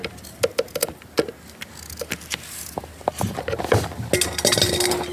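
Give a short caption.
Turnips being peeled by hand with a small knife: scattered scrapes and clicks of the blade on the root.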